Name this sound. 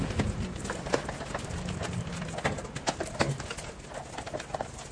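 pigeon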